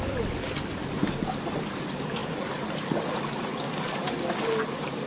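Steady water noise, with faint distant voices now and then.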